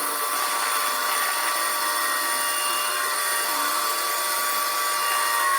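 Pegas scroll band saw running and cutting a thin wooden piece along a pattern line: a steady high whine over a continuous cutting hiss.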